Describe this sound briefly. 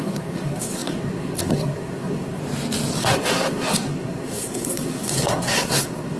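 Chef's knife cutting ham on a bamboo cutting board. The blade scrapes and knocks on the wood in an uneven run of slices.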